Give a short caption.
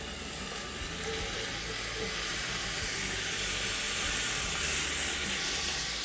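Diced smoked pork belly hitting hot oil in a cast-iron Dutch oven and sizzling steadily as its fat renders, stirred with a wooden spatula.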